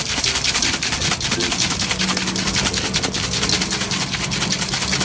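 A small engine running steadily with a fast, even rattle, joined by a steady low hum from about one and a half seconds in.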